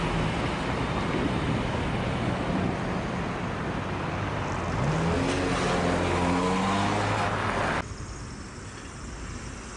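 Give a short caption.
City buses, liquefied-natural-gas Volgabus-4298.G4s among them, driving past with engines running.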